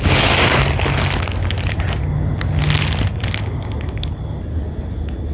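A short crinkling rustle about half a second in, then a weaker one about three seconds in, with a few faint clicks over a low background hum.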